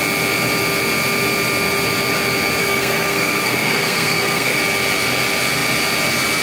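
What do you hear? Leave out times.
Schwing Stetter shotcrete spraying machine running as its robotic-arm nozzle sprays concrete onto a tunnel wall: a loud, steady hiss with a high, unchanging whine.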